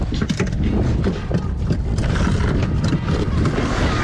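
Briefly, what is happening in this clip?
Wind buffeting the microphone in a steady low rumble, with knocks and rattles as a plastic cooler lid is lifted and cans and bottles inside are handled.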